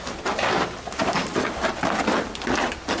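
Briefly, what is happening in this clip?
Footsteps and shuffling of several people walking over a rough, gritty floor, with a few short pitched sounds in between.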